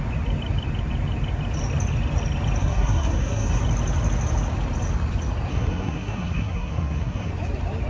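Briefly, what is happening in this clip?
Large bus's diesel engine running at low speed as it drives slowly past.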